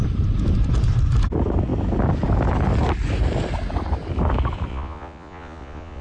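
Wind buffeting a moving camera's microphone during a mountain-bike ride: a heavy, uneven low rumble that drops away to a quieter rush about four and a half seconds in.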